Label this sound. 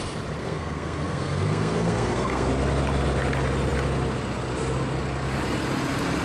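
bus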